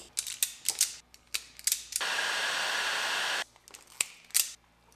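Self-adjusting wire strippers clicking and snapping as they strip a thin wire, a quick run of sharp clicks for about two seconds. Then comes a steady blowing noise with a low hum that lasts about a second and a half, followed by two more clicks.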